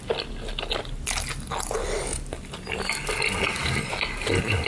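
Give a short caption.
Close-miked chewing of a bitten, sugar-coated fried Korean corn dog: a run of irregular sharp crunches and crackles from the crisp batter, with wet mouth sounds.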